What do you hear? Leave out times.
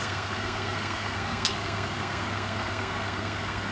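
Palak pakoras deep-frying in hot oil in a brass kadhai: a steady sizzle with a low hum underneath.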